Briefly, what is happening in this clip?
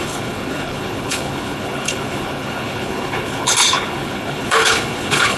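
Dishes and metal utensils clinking against each other a handful of times.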